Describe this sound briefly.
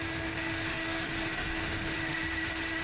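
Motorised elevator of a toy car parking garage running: a small electric motor and its gears whir steadily with a constant whine as the lift carries a toy car down.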